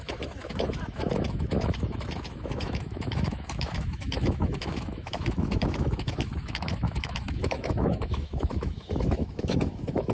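Hooves of a ridden horse striking a dirt trail at a fast gait, a quick, uneven run of thuds over a low rumble.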